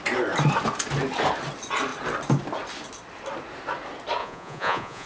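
A border collie making short, excited vocal sounds, many in quick, irregular succession.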